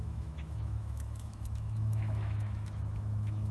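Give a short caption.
Light metallic jingling and clinking of a dog's leash clip and collar as the dog moves about on a tie-out trolley line, over a steady low rumble.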